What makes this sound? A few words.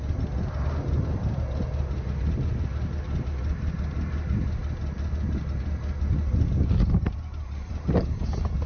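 motorcycle engine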